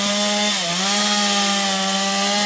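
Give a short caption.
Stihl MS250 two-stroke chainsaw crosscutting a felled sengon log. It starts quieter.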